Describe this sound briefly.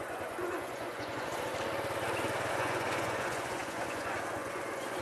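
Motorbike engine running as the bike rides along, a steady drone with rushing wind and road noise over it.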